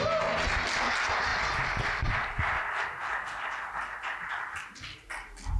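A congregation applauding a band that has just finished a carol, with a brief whoop near the start; the clapping fades out over about five seconds, with one sharp thump about one and a half seconds in.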